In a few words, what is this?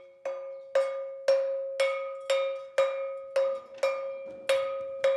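school bell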